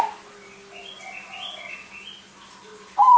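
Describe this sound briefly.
Caged zebra dove (perkutut, a crossing-bred bird) singing its trilled, staccato coo.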